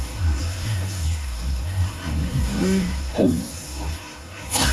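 Slowed-down recording played back at low pitch: a deep, steady hum with slow, drawn-out warbling sounds over it. A sharp noise comes near the end.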